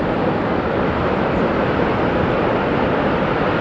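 Steady rushing noise of breaking ocean surf and wind, with no distinct events.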